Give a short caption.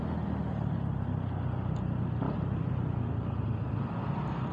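Motorcycle engine running at road speed, with wind and road noise, heard from the riding bike itself; its hum drifts up and down in pitch as the speed changes.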